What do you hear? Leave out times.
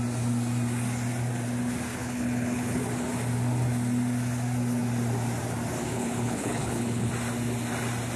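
Personal watercraft engine running steadily at high power to feed a flyboard, a constant low hum with the rush of the water jets.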